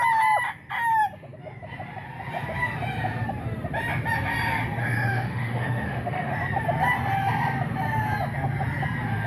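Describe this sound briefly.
Gamefowl roosters crowing.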